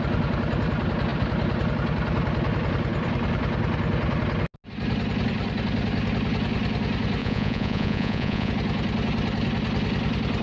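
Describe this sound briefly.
Small passenger boat's engine running steadily under way, with an even rapid pulsing.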